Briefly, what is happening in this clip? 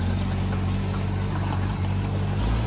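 Heavy diesel engine of earthmoving machinery running steadily.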